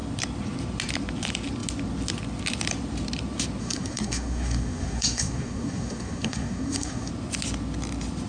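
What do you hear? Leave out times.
A sheet of origami paper being folded and creased by hand: faint paper crackles and ticks.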